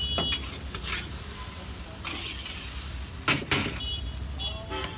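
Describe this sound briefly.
Noodles and shredded cabbage sizzling in a large iron wok as they are stir-fried, with a steady hiss and a metal spatula clanking and scraping against the wok at irregular intervals.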